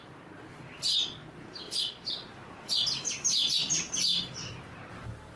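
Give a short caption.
House sparrow chirping.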